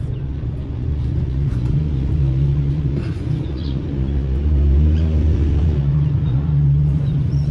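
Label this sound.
rumble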